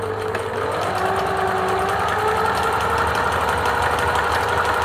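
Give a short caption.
Singer 766 sewing machine running, stitching a zigzag through fabric.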